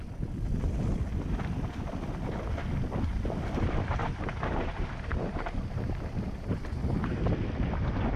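Wind buffeting an action camera's microphone as a mountain bike descends a fast dirt and gravel trail, with many short rattles and clicks from the bike and its tyres running over loose stones.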